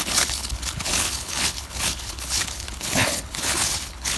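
Dry leaf litter on a beech-forest floor rustling and crunching in irregular bursts as it is stepped on or pushed about.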